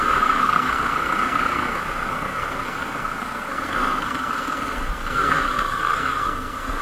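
Hero Xpulse 200 motorcycle's single-cylinder engine running steadily at low speed on a rough gravel track.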